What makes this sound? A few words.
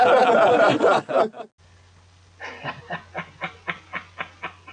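laughter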